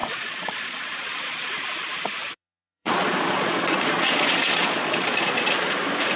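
Steady outdoor background hiss with a few faint clicks. It drops out briefly about two and a half seconds in, then comes back louder, with a cluster of short crackling rustles about a second later.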